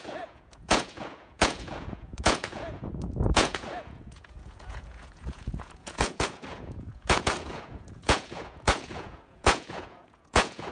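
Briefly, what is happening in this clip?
Semi-automatic rifle shots fired one at a time.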